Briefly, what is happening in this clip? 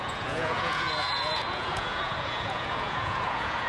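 Busy indoor volleyball tournament hall: a steady din of many voices, echoing in the large space, with the knocks of volleyballs being hit and bouncing on the courts.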